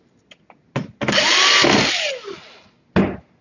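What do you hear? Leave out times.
Cordless drill-driver working a screw in a laptop's bottom case.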